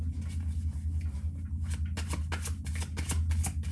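A tarot deck handled and shuffled by hand: a run of quick papery card flicks and snaps that come thicker and faster in the second half. A steady low hum runs underneath.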